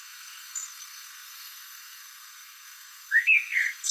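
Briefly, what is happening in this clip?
Birds chirping in quick runs of short, high notes.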